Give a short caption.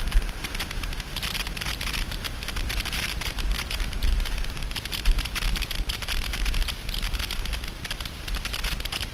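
Cross-country skis sliding fast over snow on a downhill run: a faint, steady hiss full of small scrapes and ticks, over a low wind rumble, muffled through a GoPro's housing.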